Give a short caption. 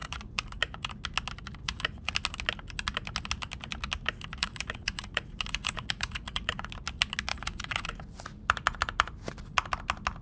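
Typing on a Keychron K4 v2 aluminium-frame mechanical keyboard fitted with pre-lubed Gateron G Pro Red linear switches: a fast, continuous run of keystrokes with a few brief pauses.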